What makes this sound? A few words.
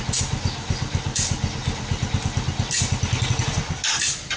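small engine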